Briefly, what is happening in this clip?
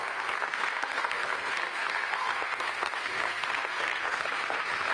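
A crowd applauding, many hands clapping in a dense, steady patter.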